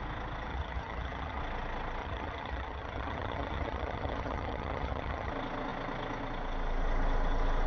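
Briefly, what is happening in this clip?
Motor yacht's twin inboard engines idling steadily.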